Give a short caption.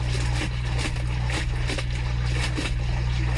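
Direct-drive washing machine tumbling a load, heard from inside the drum: a steady motor hum under rapid clattering knocks as the GoPro rolls with the wet laundry against the stainless drum and its lifters.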